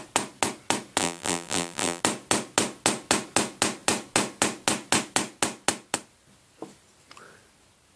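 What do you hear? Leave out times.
A small hammer tapping a steel pin into the lever of a VW T4 Transporter door lock mechanism, metal on metal.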